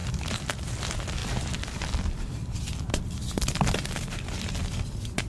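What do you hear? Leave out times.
Hands crushing and squeezing crumbly chunks of reformed gym chalk and cornstarch powder in a bowl of loose powder.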